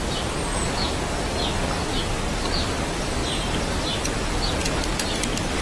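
A small bird chirping faintly in short, high, falling chirps about twice a second, over steady room hiss. A few quiet ticks come about four and a half seconds in.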